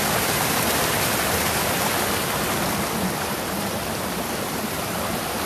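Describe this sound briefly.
Mountain stream rushing and splashing over rocks in a small cascade.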